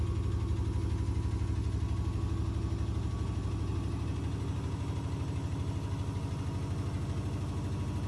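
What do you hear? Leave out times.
Morris front-loading washing machine on its spin cycle with an unbalanced load.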